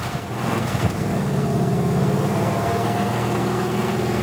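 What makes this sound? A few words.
V8 engine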